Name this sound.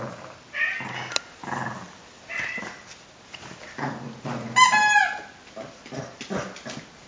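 dog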